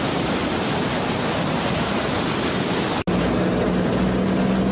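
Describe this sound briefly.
Swollen, flooding river rushing: a steady, loud noise of fast-moving water, including water pouring over a weir.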